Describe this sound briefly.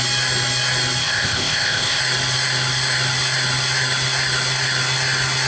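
A few light clicks.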